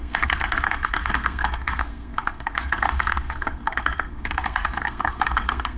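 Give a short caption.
Fast typing on an MK870 custom mechanical keyboard: a dense run of key clacks with a few brief pauses between bursts.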